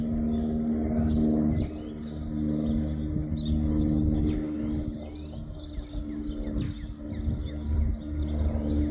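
Small birds chirping over and over in the background, with a steady low hum underneath.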